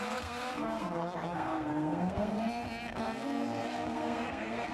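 Drift car engine revving up and down over and over as it is worked on and off the throttle, with tyre squeal and skidding noise.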